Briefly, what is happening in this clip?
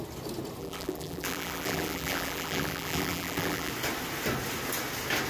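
Steady rain falling.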